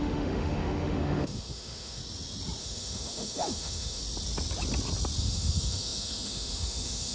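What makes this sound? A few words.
carrier wheels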